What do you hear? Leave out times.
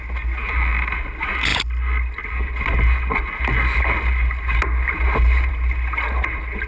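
Sailboat under way: wind rumbling on the bow-mounted camera's microphone over the wash of water along the hull, with sharp knocks and clicks from crew moving gear on the foredeck.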